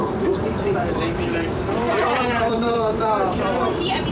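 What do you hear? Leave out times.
Disneyland Monorail train running, heard from inside the cabin: a steady running noise with voices over it.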